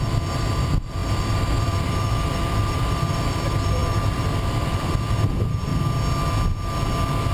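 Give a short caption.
De Havilland Turbo Otter's turboprop engine running at low power while the plane taxis, heard from inside the cockpit. A steady turbine whine sits over the low drone of the propeller.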